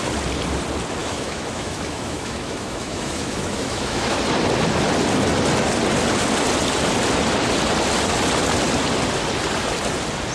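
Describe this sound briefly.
Ocean surf.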